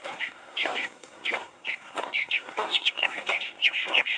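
Birds calling in short, downward-slurred chirps that come thicker in the second half, over footsteps on gravel about twice a second.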